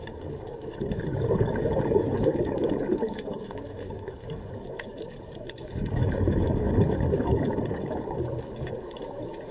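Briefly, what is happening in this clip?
Scuba diver breathing through a regulator underwater.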